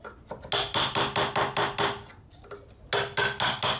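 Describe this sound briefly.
Wood chisel driven by rapid light hammer taps, chopping out half-blind dovetail sockets in a board.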